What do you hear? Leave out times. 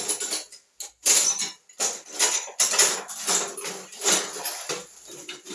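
Metal hand tools clinking, rattling and scraping in irregular bursts as hex keys are handled and tried on the gearbox casing bolts.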